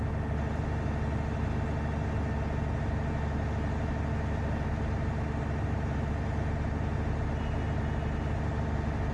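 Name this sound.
concrete pump truck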